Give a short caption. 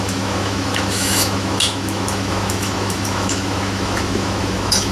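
Metal fork and spoon clinking and scraping against a plate of noodles: a scattering of sharp clinks.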